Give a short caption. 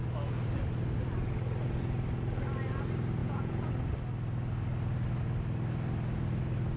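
Towing speedboat's engine running at a steady, even pitch, under the rush of wake spray and water around an inflatable banana boat, with wind buffeting the microphone.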